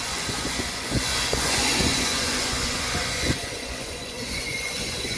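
Express train hauled by an electric locomotive arriving at the platform, its wheels squealing in thin high tones over a steady rumble, with a handful of irregular knocks from the wheels on the track.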